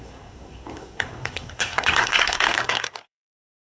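Audience clapping: a few scattered claps about a second in build quickly into brisk applause, which cuts off suddenly near the end.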